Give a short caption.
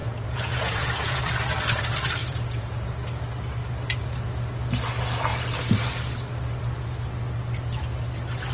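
Muddy water being bailed out of a clay pit with a metal pot: repeated scoops and pours.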